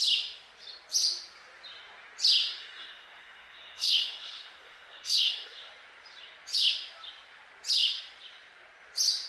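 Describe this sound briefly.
House sparrow chirping.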